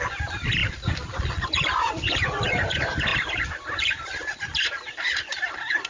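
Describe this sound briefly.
Japanese hagoromo budgerigars chattering: a busy run of short chirps and warbles.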